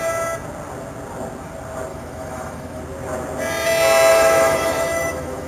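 An approaching NJ Transit train's horn: one blast that ends about half a second in, then a second, louder blast of under two seconds starting about three and a half seconds in.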